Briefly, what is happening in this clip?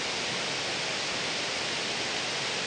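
Steady wash of rushing, falling water.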